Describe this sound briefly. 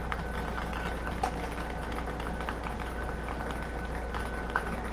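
An air-blown lottery ball machine running: a steady blower sound with a constant high whine, and the plastic balls ticking and clattering against the clear dome.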